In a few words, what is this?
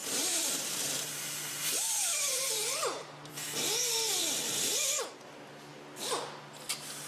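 rotary tool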